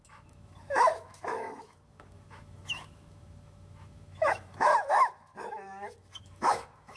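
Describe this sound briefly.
A pit bull barking in short groups of two or three.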